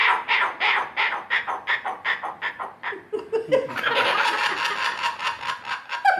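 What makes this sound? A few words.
laughter, cockatoo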